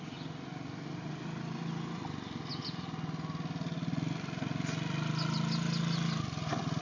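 Diesel locomotive engine running with a steady low throb during coupling, growing louder about halfway through. There is a single sharp knock near the end of that rise.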